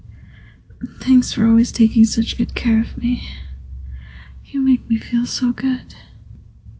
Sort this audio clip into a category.
Speech > Solo speech